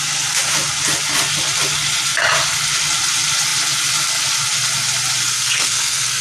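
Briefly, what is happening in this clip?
Capsicum and potato pieces sizzling as they fry in an aluminium pot, with a metal spoon clinking and scraping against the pot as they are stirred.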